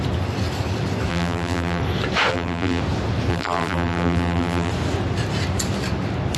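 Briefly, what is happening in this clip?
Short, scratchy pen strokes on paper, about seven quick strokes spread irregularly.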